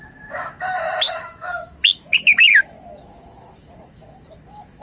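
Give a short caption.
Red-whiskered bulbul singing.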